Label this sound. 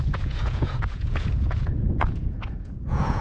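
footsteps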